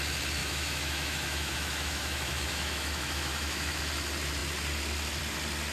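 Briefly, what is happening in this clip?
Diesel engine of a stopped passenger train idling with a steady low hum.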